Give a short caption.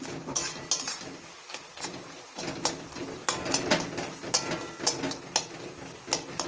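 Metal spatula scraping and knocking against an aluminium kadai in repeated irregular strokes as red amaranth greens are stirred, over a steady sizzle; the greens are being stirred to cook off the water still left in the pan.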